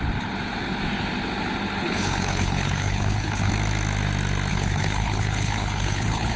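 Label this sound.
tractor engine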